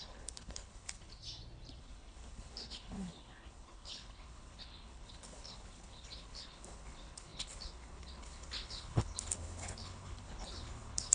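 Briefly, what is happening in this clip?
Dry agati seed pods being split and picked apart by hand, giving many small crackles and clicks, with birds chirping around.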